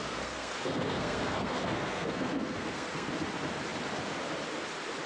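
A storm: steady heavy rain and wind, with thunder rolling in suddenly about a second in and rumbling on.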